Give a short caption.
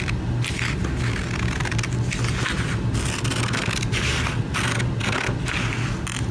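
Scissors cutting through a sheet of copy paper.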